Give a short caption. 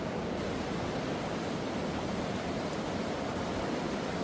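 Alcantara River water rushing steadily through the gorge.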